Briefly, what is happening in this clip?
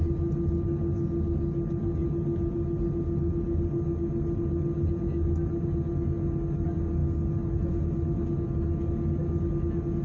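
Airbus A319 cabin noise as the jet taxis: a steady engine hum with one strong unchanging tone over a low rumble, heard from inside the cabin.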